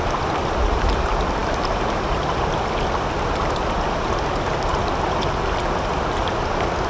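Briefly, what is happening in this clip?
Shallow river water babbling over stones and rocks: a steady rushing with scattered small splashes.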